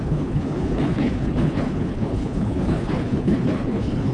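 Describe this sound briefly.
A train running along the track close by: a steady heavy rumble with the wheels clicking over rail joints.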